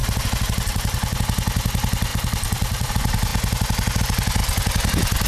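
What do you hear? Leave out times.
A 2005 Indian-built Enfield motorcycle's air-cooled engine idling steadily, heard close up as a rapid, even train of firing pulses.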